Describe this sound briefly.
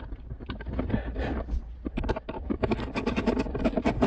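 Hands handling and pushing a plastic dashboard control unit into place.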